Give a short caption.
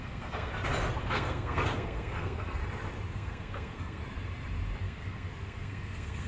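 Grain hopper wagons of a long freight train rolling past: a steady low rumble of wheels on rail with scattered clicks as the wheels cross rail joints.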